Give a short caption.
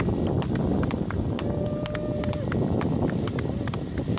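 Wind buffeting the microphone in gusts, a loud low rumble rising and falling in waves.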